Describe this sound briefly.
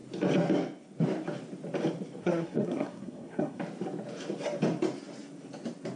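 Plastic housing of a portable propane heater being handled, with irregular clicks, knocks and scrapes as a screwdriver and screw fumble for a screw hole that can't be seen.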